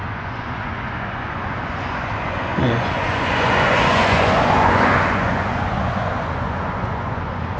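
A car passing on a rain-wet road: tyre hiss swells about three and a half seconds in and fades away over a couple of seconds, above a steady background of outdoor noise.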